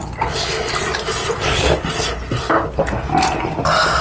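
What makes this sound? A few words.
cutlery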